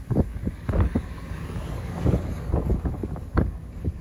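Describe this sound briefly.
Strong wind buffeting the microphone: a heavy low rumble broken by frequent irregular gusty thumps.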